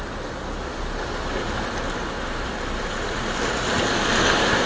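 Surf washing on a sandy beach: an even rush of noise that swells to its loudest about four seconds in.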